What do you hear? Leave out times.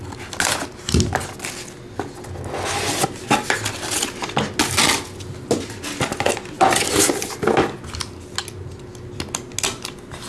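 Handling and opening a shrink-wrapped trading card box: plastic wrap tearing and crinkling, a box cutter slitting the packaging, and the box and card cases clicking and rustling in the hands.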